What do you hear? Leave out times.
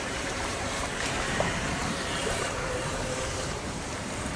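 Radio-controlled racing boat running across choppy water, its small electric motor giving a faint steady hum over the splash of its wake and the water, with wind on the microphone.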